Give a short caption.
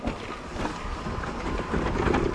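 Electric mountain bike ridden over a dirt trail: steady tyre and frame rumble with scattered knocks and rattles, and wind buffeting the microphone.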